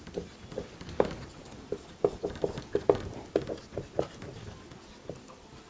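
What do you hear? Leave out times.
Writing by hand: a pen scratching and tapping in short, irregular strokes, with brief pauses between groups.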